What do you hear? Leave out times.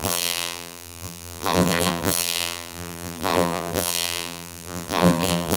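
ZF gearbox shift tower cycling through shifts on a test bench.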